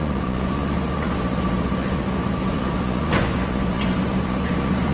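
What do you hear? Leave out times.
An engine running steadily at idle.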